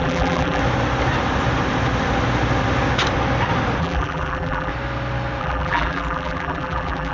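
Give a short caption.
Putzmeister trailer-mounted concrete pump and the ready-mix truck feeding it running steadily while pumping concrete.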